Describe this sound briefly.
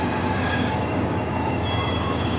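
Slow-moving Irish Rail 071 class diesel-hauled train passing close by, with a steady high squeal of several tones from the coaches' steel wheels.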